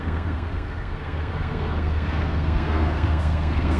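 A steady low rumble with a faint hiss behind it, slowly growing louder, with no speech.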